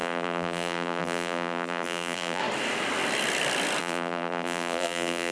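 Trials bicycle's rear freewheel hub ratcheting as the bike coasts, over a hall's background noise, with one sharp knock about two seconds in.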